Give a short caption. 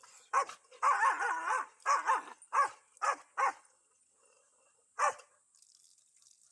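Yellow Labrador barking in quick runs of short barks.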